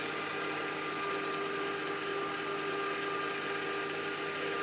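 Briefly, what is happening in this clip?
Oil-mill machinery running steadily: a constant whine over a mechanical drone.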